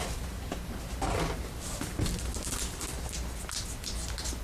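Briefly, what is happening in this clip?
Handling noises as a power supply is unboxed: cardboard and packaging knocking and crinkling.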